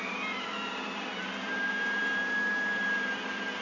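Stepper motors of a desktop CNC pen plotter whining as the pen traces a curve: several tones glide up and down and cross as the axes change speed, one holding steady for a second or so in the middle, over a steady low hum.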